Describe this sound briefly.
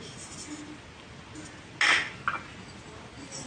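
A spoon scraping and knocking against glass dishes as soft butter and cheese are scraped from a glass plate into a glass mixing bowl.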